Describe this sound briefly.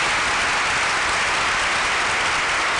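Audience applauding.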